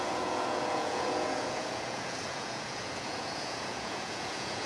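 BNSF double-stack intermodal container train rolling past close by, a steady rumble and rush of steel wheels on rail. A ringing whine rides over the rolling noise for the first second or so, then fades.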